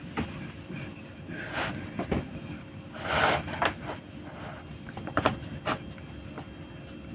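Wooden rolling pin rolled and pressed over the rim of a metal tart tin to cut off the excess pastry: faint scraping with a few light knocks, and one louder scrape about three and a half seconds in.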